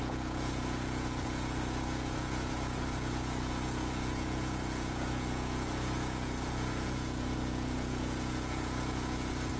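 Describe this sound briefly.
An engine idling steadily with no change in speed, with a few light knocks over it.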